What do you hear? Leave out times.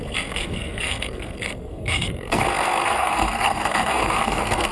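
Multiplex Mentor RC plane landing with its motor off, heard from on board: air rushing past as it glides in low.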